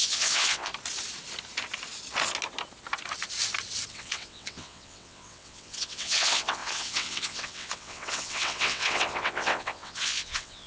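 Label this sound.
paper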